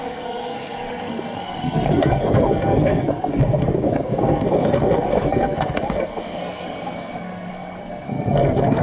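Underwater, a scuba diver's exhaled breath bubbles out of the regulator and gurgles past the camera. It comes twice, about one and a half seconds in and again about six seconds later, with quieter stretches between and a few sharp clicks.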